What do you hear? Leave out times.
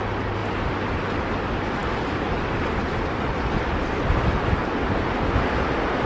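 Steady rush of river water running fast over shallow stones, with wind buffeting the microphone.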